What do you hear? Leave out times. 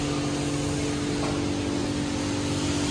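Self-service car-wash machinery running: a steady hum with one constant tone over an even hiss.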